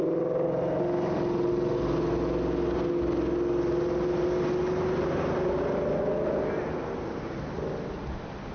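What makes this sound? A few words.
car engine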